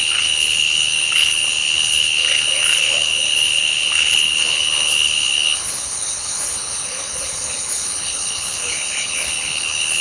Zhonggua Rd., 桃米里, Taiwan - In the grass
In the grass, Frog Sound, Sound of insects, late at night
Zoom H2n MS+XY